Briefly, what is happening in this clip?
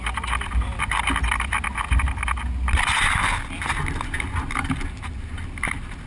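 Open Toyota Land Cruiser driving slowly over rough off-road ground, its body and fittings rattling and clattering over a low steady rumble.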